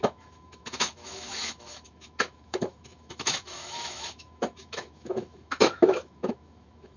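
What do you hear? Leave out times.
Metal electric-motor parts such as stators, rotors and housings clinking and knocking as they are handled on the bench.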